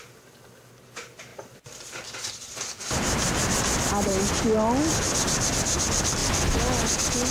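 Shortwave radio reception of a Spanish-language numbers station: static hiss with a rapid, even pulsing comes in about three seconds in, and a voice calls "Atención" about four and a half seconds in. Before it, a few light handling clicks.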